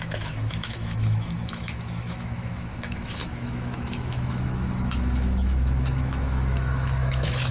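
Scattered light clicks, taps and scratches of small cosmetic boxes and plastic wrapping being handled.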